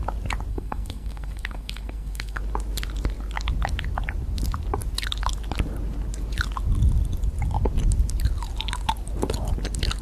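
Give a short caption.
Quick, irregular tapping clicks of typing on a phone's on-screen keyboard, over a steady low hum.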